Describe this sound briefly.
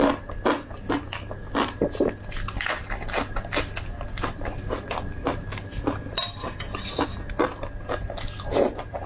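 Close-miked eating: crunchy bites and chewing of crisp fried food and lettuce, many short crackling crunches, with longer slurps of noodles in the later part.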